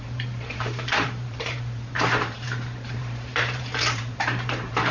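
Small hard makeup items and plastic packaging clicking and clattering in a string of short knocks as they are picked up and handled, over a steady low hum.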